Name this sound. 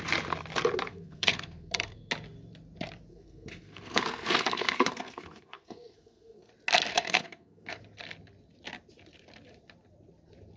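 gravel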